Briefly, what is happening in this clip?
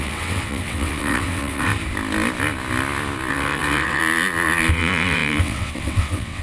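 Dirt bike engine revving up and dropping back again and again as the rider accelerates and shifts through the gears, heard from a camera mounted on the bike, with a heavy rumble of wind and knocks from the rough ground underneath.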